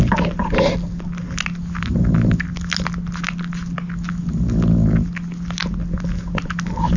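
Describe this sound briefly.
Newborn French bulldog puppies suckling at their mother's teats: many small, wet sucking and smacking clicks.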